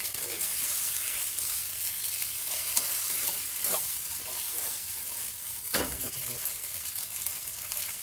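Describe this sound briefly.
Shrimp sizzling in hot oil in a nonstick wok as they are stirred with a slotted spatula. A few sharp knocks of the spatula against the pan stand out above the steady sizzle.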